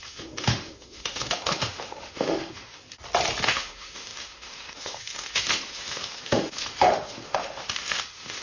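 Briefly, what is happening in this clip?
Hands crushing and crumbling dyed chalk blocks into powder: a dense, irregular run of crisp crunches and crackles.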